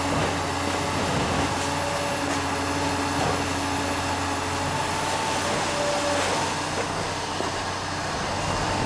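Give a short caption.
Liebherr 946 excavator running and working under load: a steady low diesel drone with a whine that comes and goes, and occasional knocks.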